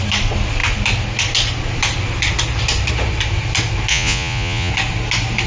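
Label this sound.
clicks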